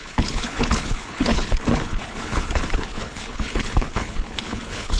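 Mountain bike rattling over a wet, rooty, muddy trail: irregular knocks and clatters from the bike as it hits roots, over a steady rush of tyre noise.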